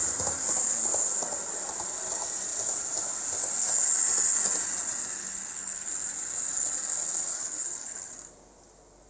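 HO-scale model railcar running on the layout's track, its small electric motor giving a steady high hiss with light clicking from the wheels, until it stops about eight seconds in.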